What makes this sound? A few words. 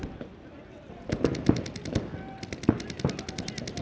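paintball marker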